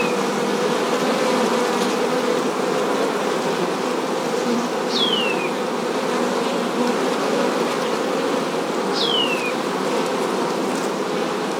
Tamahunga, New Zealand - wild bees of Tamahunga
wild bees in the New Zealand bush, a busy hive within a tree hollow about 6 metres up.
Big Omaha, New Zealand, 1 June, 10:00